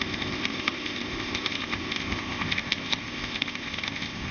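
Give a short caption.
Supermoto motorcycle engine running steadily at highway cruising speed.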